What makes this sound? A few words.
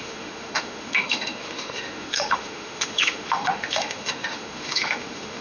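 budgie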